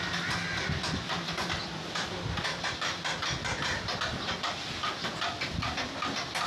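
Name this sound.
cooking utensils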